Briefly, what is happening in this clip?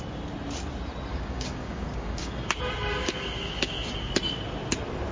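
Vehicle horns toot a few times over a low, steady traffic rumble.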